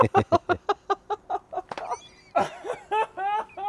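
Two people laughing hard: a run of quick, breathy bursts of laughter at about six a second, turning into higher, pitched giggles in the second half.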